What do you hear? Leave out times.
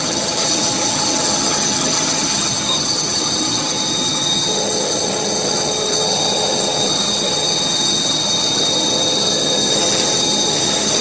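CNC vertical machining centre milling a billet aluminium inlet manifold.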